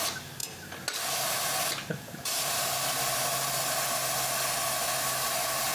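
A hydraulic car lift's valve hissing, first in a few short bursts and then steadily from about two seconds in.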